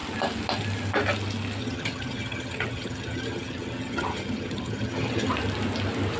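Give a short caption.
Garlic, ginger, cumin and dried red chillies sizzling in hot oil in a non-stick pan, the tempering step of a curry.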